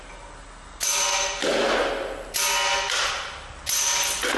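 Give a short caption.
Hand hammer striking a steel chisel into pink Portuguese marble.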